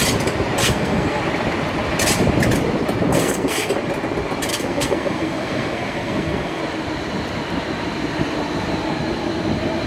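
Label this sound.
tram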